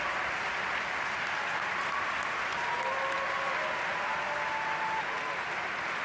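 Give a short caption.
A large audience applauding steadily, with cheers and shouts rising above the clapping now and then.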